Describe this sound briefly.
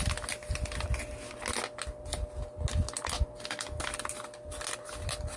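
Paper rustling and crinkling as a 15 cm origami sheet is folded and creased by hand, in short irregular crackles. A faint steady hum runs underneath.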